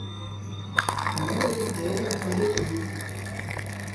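Hot tea pouring from a stainless-steel flask dispenser into a paper cup. The pour starts with a click about a second in and then runs as a steady splashing stream.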